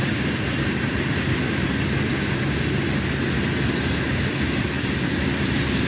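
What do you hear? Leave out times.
BNSF freight train of open-topped hopper cars rolling past close by: a steady, loud rumble of wheels on rail with clickety-clack.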